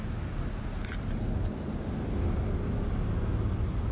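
Steady low rumble of city road traffic, with a brief click about a second in.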